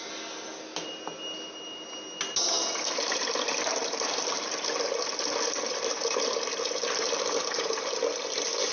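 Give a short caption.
Oil pouring in a thin gravity-fed stream from a vending machine's nozzle into a plastic can, a steady splashing trickle.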